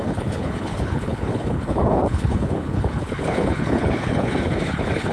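Komatsu D61PX crawler bulldozer's diesel engine running as the machine works, a dense uneven rumble with a louder swell about one and a half seconds in.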